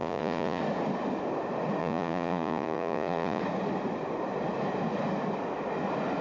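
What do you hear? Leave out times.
Passenger train running past on the line: a steady loud rush of wheels on rail.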